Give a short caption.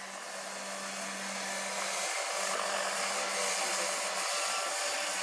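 Large electric scale model helicopter (Vario SA-341/342 Gazelle, 2.36 m rotor) flying low: a steady whirring rush of rotors over a hum from the electric drive.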